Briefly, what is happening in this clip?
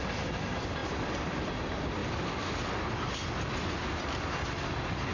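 Freight train of hopper cars and tank cars rolling past close by: a steady, loud rumble of steel wheels on the rails.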